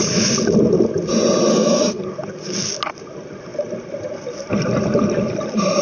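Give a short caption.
Scuba regulator breathing underwater.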